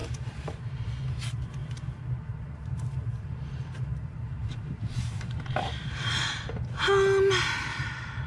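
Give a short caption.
Light handling of a hardback book and paper, a few soft clicks and taps over a steady low hum.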